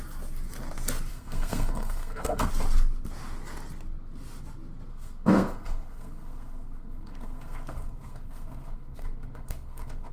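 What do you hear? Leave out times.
A cardboard shipping case being opened and small card boxes lifted out and stacked: rustling and scraping of cardboard with scattered knocks.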